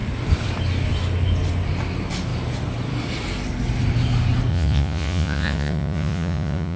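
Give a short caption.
Bird calls.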